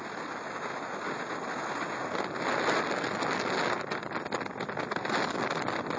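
Wind rushing over the microphone of a moving vehicle, a steady rushing noise with road noise underneath and no clear engine note.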